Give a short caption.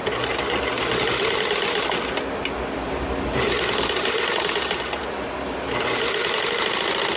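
Eversew Universal sewing machine, a Japanese-made Singer 15 clone, stitching fabric under its electric motor: a fast, even chatter of needle and mechanism that speeds up and eases off several times.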